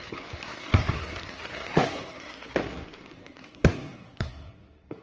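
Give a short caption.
Aerial firework shells bursting overhead in quick, irregular succession: a run of sharp, loud bangs.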